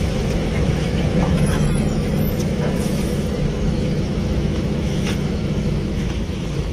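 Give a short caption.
A diesel engine running steadily at idle: an even, low drone with no change in speed.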